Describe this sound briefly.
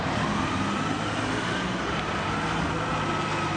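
Fire truck's diesel engine running steadily.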